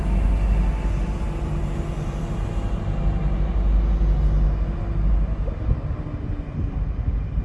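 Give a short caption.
Newag Impuls II electric multiple unit pulling in and slowing to a stop: wheels clicking over rail joints while the traction drive's whine falls in pitch as it brakes.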